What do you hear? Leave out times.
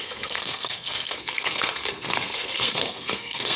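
Handmade paper surprise packet being opened by hand: irregular crinkling and rustling of paper, with some tearing.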